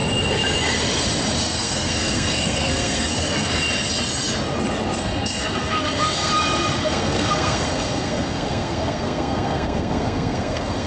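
Autorack freight cars of a CN train rolling past with steady wheel and rail noise. Faint thin wheel squeals come and go over it.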